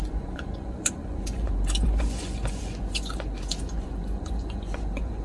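Close-up mouth sounds of a person eating a spoonful of a chocolate bourbon ball cake: scattered soft wet clicks and smacks of biting and chewing.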